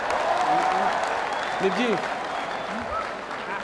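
Audience applauding, loudest in the first two seconds and tapering off toward the end, with a few voices calling out over it.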